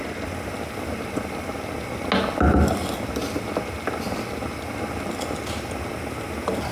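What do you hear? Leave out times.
Kitchen handling sounds: a thump.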